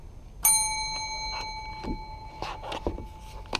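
A metal desk service bell struck once, ringing with a clear tone that fades away over about two seconds. A few light knocks follow.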